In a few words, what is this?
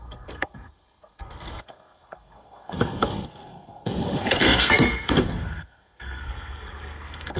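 skateboard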